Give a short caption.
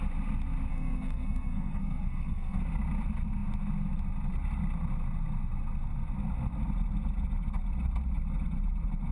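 Harley-Davidson Road King's V-twin engine running steadily with a deep low rumble.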